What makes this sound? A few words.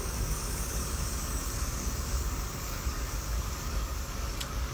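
car engine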